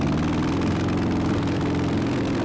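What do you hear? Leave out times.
Unrestored 1954 VW Beetle 36 hp air-cooled flat-four engine running loudly and steadily on a bench stand, just after firing up.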